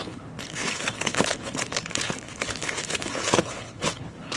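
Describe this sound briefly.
Plastic packaging crinkling in irregular bursts as trading card packs in cellophane and foil wrappers are handled and lifted out of a box lined with bubble wrap.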